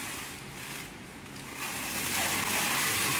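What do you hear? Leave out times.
Plastic stretch film being pulled off its roll and wound around a packaged CNC router.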